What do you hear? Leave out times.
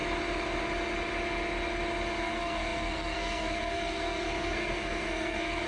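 Lathe running steadily at about 2400 rpm, its motor and spindle giving an even hum with a few held tones that do not change.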